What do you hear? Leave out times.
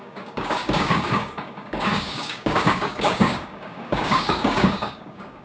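Boxing-gloved punches landing on a hanging heavy bag in about five quick combinations, each a flurry of thuds with the bag's chain and metal stand rattling.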